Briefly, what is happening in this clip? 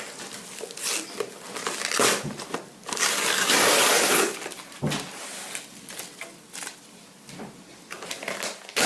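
Hands tearing open and crumpling a padded mailing envelope: irregular crinkling and ripping.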